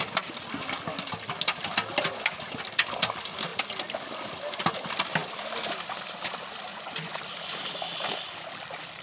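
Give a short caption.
A netted mass of fish thrashing and splashing in shallow pond water: a constant churning splash broken by many sharp slaps of fish against the water, growing louder in spells.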